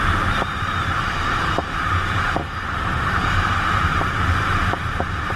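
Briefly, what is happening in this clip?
Motorcycle engine running at road speed with heavy wind rush on the helmet-mounted microphone.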